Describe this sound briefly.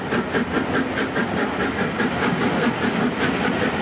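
Rebuilt LMS Royal Scot class 4-6-0 steam locomotive 46115 'Scots Guardsman' working hard past, its exhaust beating rapidly and evenly.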